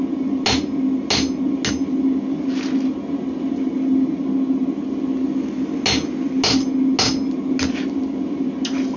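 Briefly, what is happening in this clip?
Blacksmith's hammer blows on hot mild steel at the anvil: six sharp strikes in two quick groups of three, with a few lighter knocks between, over a steady low hum.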